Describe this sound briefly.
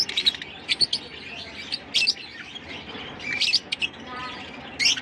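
A flock of lovebirds chattering: many sharp, high chirps and squawks overlapping without a break.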